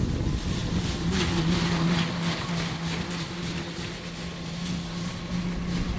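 Battery-electric snowmobiles running down a snow drag strip: track noise with scattered clatter and a steady low hum, with wind buffeting the microphone.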